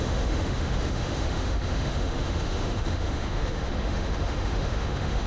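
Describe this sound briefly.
Motorcycle fitted with an aftermarket exhaust running at road speed, its engine note rising and falling as it accelerates, under heavy wind rumble on the microphone.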